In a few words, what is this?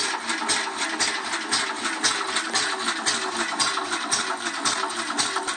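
tractor engine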